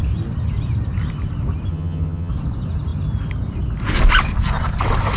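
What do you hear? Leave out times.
Steady high-pitched insect trill over a low outdoor rumble.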